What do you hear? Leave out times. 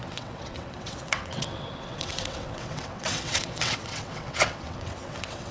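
Fingers digging into a foil tray of shaved ice and scooping out a clump: scattered crunches and crackles of the ice.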